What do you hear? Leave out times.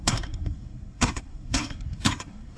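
Metal hand tools, pliers and screwdrivers, clanking against each other in a plastic bucket as they are handled.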